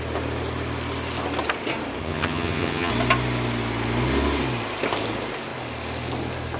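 Jeep Wrangler JK's engine running under off-road driving, its pitch dropping and rising a few times as the throttle is worked, with scattered sharp clicks and knocks over it.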